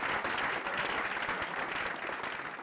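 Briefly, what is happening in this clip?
Audience applauding.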